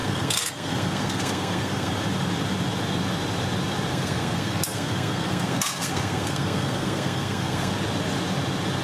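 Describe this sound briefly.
Steady roar of a glassblowing workshop's furnace and burner blowers. A handful of sharp metal clinks from tools and the steel blowpipe are heard over it.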